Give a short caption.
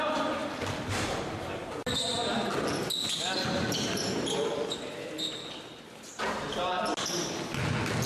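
Basketball game in a gym: the ball bouncing on the court floor again and again, mixed with indistinct shouts and calls from players, all echoing in the hall.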